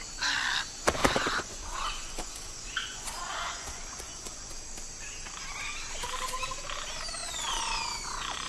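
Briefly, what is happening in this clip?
Wetland birds calling over a steady high insect drone.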